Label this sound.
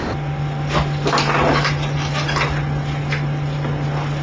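clicks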